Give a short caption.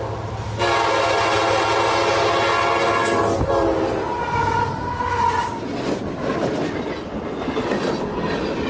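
Locomotive air horn sounding two long chord blasts.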